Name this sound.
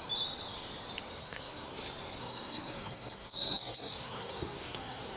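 bird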